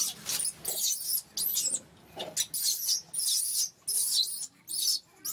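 Newborn macaque screaming: a rapid run of about ten shrill, high-pitched cries, roughly two a second, tailing off into a few softer gliding squeaks near the end.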